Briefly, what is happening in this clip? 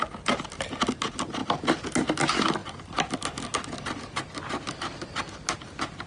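Hand shears cutting a Lexan polycarbonate sheet.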